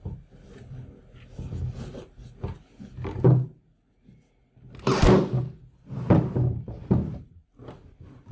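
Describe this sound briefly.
Staple gun firing staples through canvas into a wooden stretcher frame.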